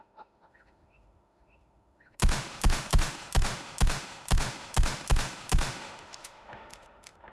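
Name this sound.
pistol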